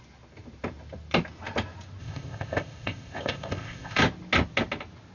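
Small metal hardware and hand tools being handled on a workbench: a run of irregular clicks and clinks, the two sharpest about four seconds in.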